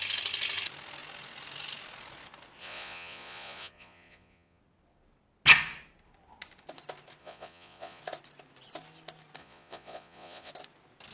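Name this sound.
workshop tools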